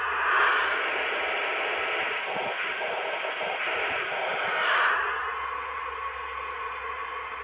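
Mobile CB radio's receiver tuned to 27.555 MHz upper sideband, giving out steady band hiss and static while no station answers the call. The hiss swells twice and cuts off abruptly just before the end.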